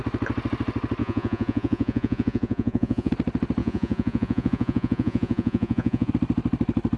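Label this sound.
ATV engine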